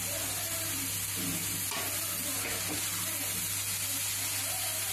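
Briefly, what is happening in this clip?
Mushroom pieces sizzling in a frying pan of masala while a wooden spatula stirs and scrapes them.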